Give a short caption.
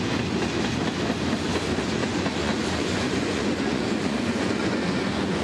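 Freight cars of a mixed manifest train (flatcars, boxcars, hoppers and tank cars) rolling steadily past: a continuous rumble and rattle of steel wheels on rail, with no change in level.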